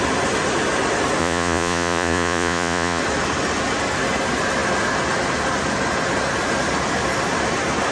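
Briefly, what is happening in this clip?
Steady hum and hiss of factory machinery across a printing and paper-converting floor, with a few faint steady tones running through it.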